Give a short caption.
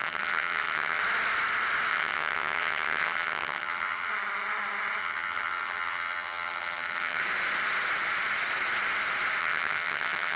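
Small multirotor drone's motors and propellers whining steadily, as picked up by its own onboard camera, easing off and picking up again a few times as the throttle changes.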